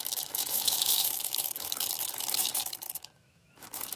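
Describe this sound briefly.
Scattered clicks and crackling.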